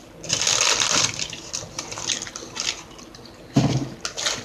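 Crinkling of paper fast-food wrappers and crunching while eating fried chicken sandwiches: a loud crackly rustle about half a second in, a few soft clicks, then another short rustle near the end.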